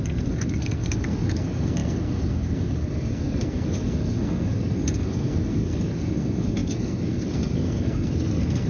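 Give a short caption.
Jet airliner cabin noise.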